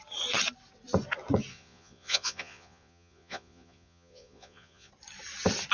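A book page being turned, the paper rustling, followed by a few soft knocks and taps of hands on the open book and a scattered click or two. Near the end comes a child's brief voiced exclamation, the loudest sound here.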